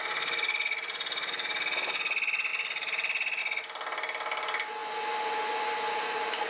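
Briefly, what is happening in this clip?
Milling machine spindle turning a fly cutter as it cuts a 2-inch circle into a metal plate: a steady cutting noise.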